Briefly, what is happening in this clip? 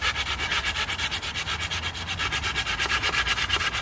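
Hand saw cutting through a wooden pole in rapid, even strokes.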